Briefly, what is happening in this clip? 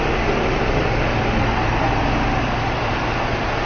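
Scania G440 tractor unit's six-cylinder diesel engine idling steadily.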